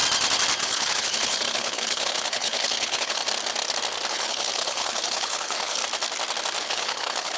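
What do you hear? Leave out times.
Top Fuel dragster's supercharged nitromethane V8 running, a loud, rapid crackling rattle of firing pulses.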